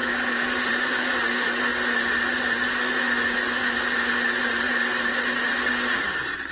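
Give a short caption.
Bullet-style personal blender running steadily as it purees canned red kidney beans, with a steady hum over a loud whir.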